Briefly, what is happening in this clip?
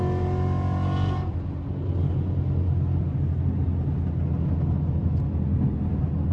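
Ford Mustang V8 engine and exhaust heard from inside the cabin under hard acceleration, its pitch rising steadily.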